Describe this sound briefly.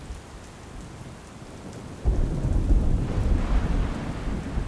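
Thunderstorm.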